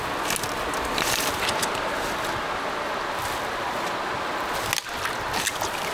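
Sharp snaps and crackles of a tangle of old fishing line and dry twigs being tugged off a fallen branch: a few in the first second and a half, then the loudest snap near five seconds and one more just after, over a steady background rush.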